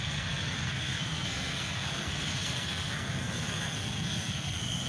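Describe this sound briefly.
Eight Pratt & Whitney TF33 turbofan engines of a B-52H Stratofortress at take-off power during the take-off roll.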